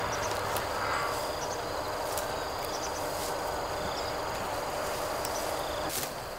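Steady insect chirring in the field, with a few faint clicks and rustles scattered through it and one sharper click late on.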